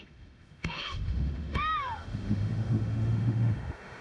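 Motorboat engine opening up to tow a skier: a loud low rumble starting about a second in and running steadily until just before the end. Three high rising-and-falling yells sound over it near the start.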